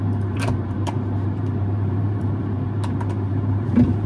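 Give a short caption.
Kitchen range-hood extractor fan running with a steady hum.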